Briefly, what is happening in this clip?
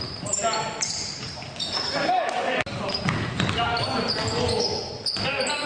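A basketball bouncing on a gym's hardwood floor during play, with several sharp knocks, under indistinct players' voices.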